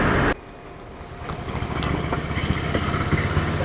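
Low steady road noise inside a moving taxi that cuts off abruptly about half a second in; after a moment of near silence a faint, steady low outdoor background rumble fades up and holds.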